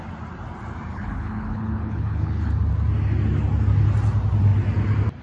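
A motor vehicle's steady engine and road noise, a low hum growing louder over several seconds, then cut off abruptly near the end.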